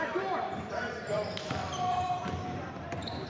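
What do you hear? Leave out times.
Basketball being dribbled and bounced on a hardwood gym floor, with indistinct voices of players and onlookers calling out, all echoing in a large hall.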